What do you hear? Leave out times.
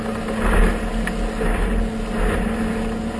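Motorboat under way: its engine runs with a steady hum while the hull knocks and splashes through the chop at irregular intervals, with wind rumbling on the microphone.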